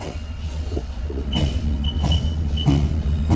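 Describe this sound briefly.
Short high beeps from the Haas CNC control's keypad as keys are pressed, coming in small irregular runs.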